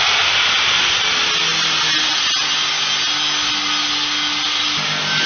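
Angle grinder with a flap disc grinding down fresh welds on a thin steel floor pan: a steady high motor whine over the rough hiss of the disc on the metal.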